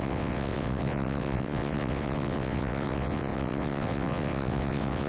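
Muddy flash-flood torrent rushing past, a loud, steady noise of churning water.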